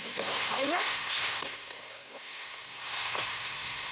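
Sunsunia greens sizzling as they are stir-fried in a steel kadhai, with a steady hiss and the metal spatula scraping and knocking against the pan a few times.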